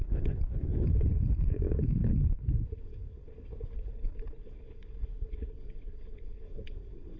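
Hot-spring water heard through a waterproof camera going under: a loud turbulent sloshing rumble with clicks that stops suddenly about two and a half seconds in, then a quieter, steady muffled underwater drone with a faint hum.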